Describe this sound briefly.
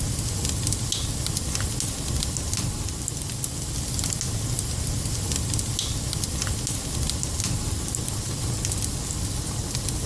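Wood fire burning in a fireplace: a steady low rumble with frequent sharp crackles and pops.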